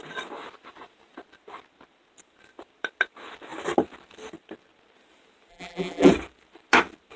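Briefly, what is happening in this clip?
Wooden baton striking the spine of an MTech fixed-blade knife, driving it down through a board.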